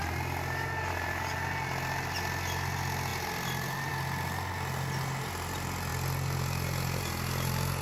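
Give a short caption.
Mahindra diesel tractor engine running steadily while pulling a cultivator through dry soil, its note wavering a little as the load changes.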